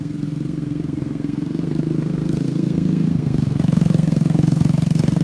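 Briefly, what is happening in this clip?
Motor vehicles passing close by on the road.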